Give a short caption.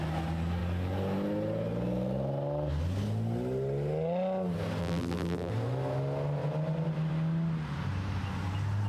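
Performance car engines accelerating past one after another, revving up and dropping back several times as they shift through the gears.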